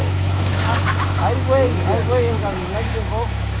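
A flock of gamefowl chickens clucking and calling, many short rising-and-falling calls over one another, over a steady low engine hum that drops in pitch a little under three seconds in.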